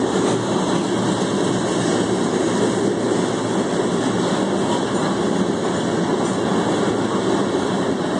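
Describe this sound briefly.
Loaded covered hopper sand cars of a freight train rolling past at close range.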